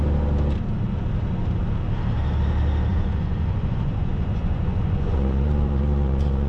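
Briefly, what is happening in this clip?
Semi truck's diesel engine heard from inside the cab, running under load as the truck is driven through several gear changes, the engine note breaking off briefly at each shift and picking up again at a new pitch.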